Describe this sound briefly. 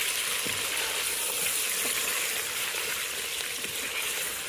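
Beef chunks sizzling in hot oil in an Instant Pot's stainless steel inner pot on sauté mode.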